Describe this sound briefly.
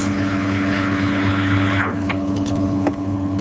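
An espresso machine's steam wand steaming milk in a stainless steel pitcher.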